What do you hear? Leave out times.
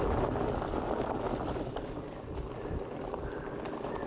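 Wind buffeting the microphone over the rumble of knobby fat-bike tyres rolling on a dirt trail, a steady rush.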